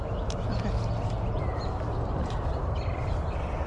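Steady outdoor background noise with a low rumble, a light click about half a second in and faint distant voices.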